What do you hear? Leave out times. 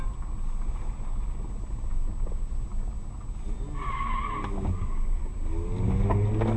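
Car driving on a road, heard from inside the cabin.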